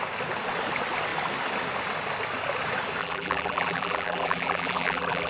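Steady rushing and trickling of flowing water, an even hiss with no rhythm or pitch.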